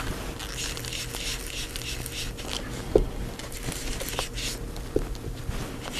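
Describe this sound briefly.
Foam detail blending tool scrubbing and dabbing Distress ink onto paper in short, irregular strokes, with a few light clicks.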